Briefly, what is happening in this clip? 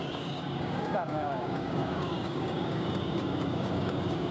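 Many motorcycle engines running together close by, mixed with men's shouting voices.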